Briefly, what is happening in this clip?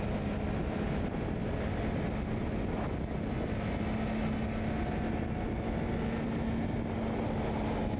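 Suzuki Bandit 600 N's inline-four engine running steadily at cruising revs, with heavy wind rumble on the camera microphone.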